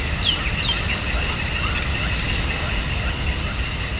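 Steady high-pitched insect chorus, with a faint repeating trill and a few short faint chirps about half a second to a second in.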